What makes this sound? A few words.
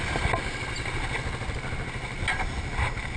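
motorcycle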